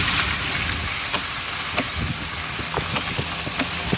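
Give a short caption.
Wind and road noise of a moving car through its lowered side window: a steady rushing hiss over a low rumble.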